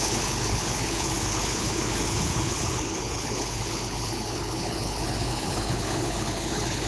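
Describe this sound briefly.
A truck-mounted tubewell boring rig's engine running steadily with a low drone, over the rush of muddy water gushing out of the freshly bored well.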